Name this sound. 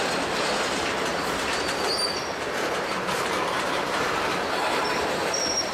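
freight train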